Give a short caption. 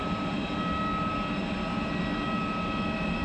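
Steady whine and rush of jet aircraft turbines on an airport apron: a broad roar with several high steady tones held over it.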